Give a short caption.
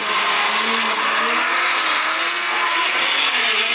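Two drift cars in a tandem run: engines at high revs, pitch sweeping up and down as the throttle is worked, over the tyres squealing as they skid sideways.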